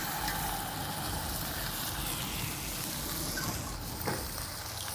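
Thick tomahawk ribeye steak searing in butter in a hot cast iron skillet: a steady, even sizzle. A single sharp click of metal tongs about four seconds in.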